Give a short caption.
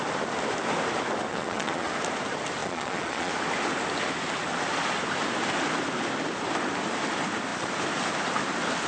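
Sea water rushing and splashing past a sailing yacht's hull as it sails through choppy water, with wind buffeting the microphone.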